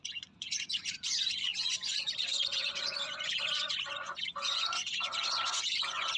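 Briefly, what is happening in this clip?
A flock of budgerigars chattering and warbling without a break.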